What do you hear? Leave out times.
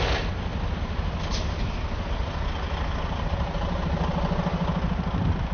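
A semi truck's diesel engine idling steadily.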